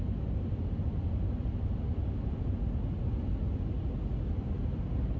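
Steady engine and road noise inside the cab of a Ford E250 van cruising at a moderate highway speed.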